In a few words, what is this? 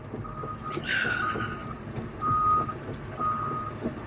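backup alarm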